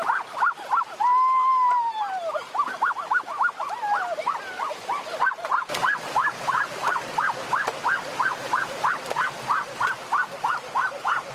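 A fast, steady run of short repeated chirping calls, about four a second, over rushing stream water and splashing. About a second in, one long call rises and then falls in pitch.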